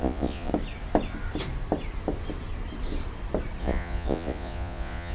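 Marker pen writing on a whiteboard: a string of short taps and strokes, about two a second, with a few faint high squeaks about half a second in.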